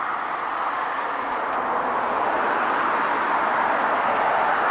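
Steady rushing background noise of distant road traffic, at an even level.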